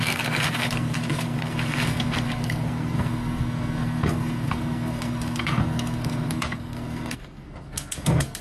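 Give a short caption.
Kitchen cooking sounds.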